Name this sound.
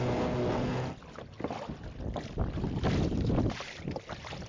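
boat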